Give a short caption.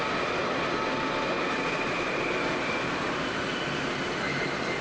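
Sendai subway 1000N series train running, heard from inside the car.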